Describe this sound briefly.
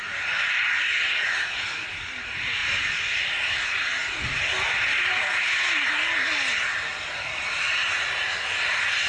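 Embraer Phenom 300E business jet's twin turbofan engines whining and hissing as it taxis past.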